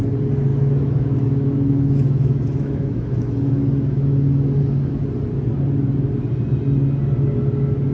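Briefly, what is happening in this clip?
Rubber-tyred Montreal Metro train running slowly through the station.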